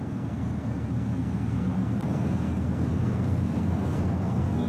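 Lamborghini engine idling steadily with a deep, low hum, the car barely moving.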